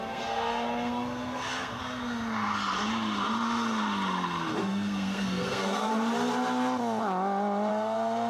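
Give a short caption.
BMW E30 rally car engine at full throttle, its pitch rising and dropping several times through gear changes and lifts as it comes nearer and gets louder.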